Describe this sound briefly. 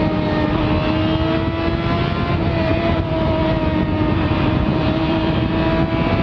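Yamaha FZ6 inline-four engine accelerating hard through the gears, its pitch rising and falling several times.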